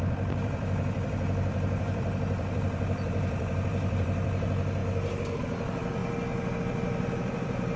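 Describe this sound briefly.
Farm tractor engine running steadily under load, heard from inside the cab while it pulls a meadow harrow.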